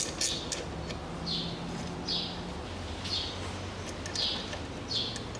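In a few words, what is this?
ratchet wrench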